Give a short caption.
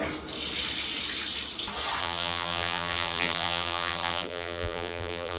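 A bathtub faucet turned on, with water gushing steadily from the tub spout into the tub.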